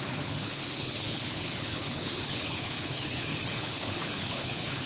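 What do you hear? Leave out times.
Steady loud hiss and hum of woodworking factory machinery, with a few faint knocks of wooden strips being handled.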